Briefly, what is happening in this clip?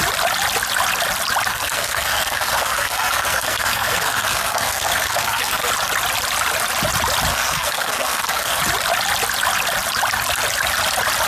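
Aquarium water trickling and bubbling steadily, with a fine crackle of small bubbles, as from a tank filter or aeration.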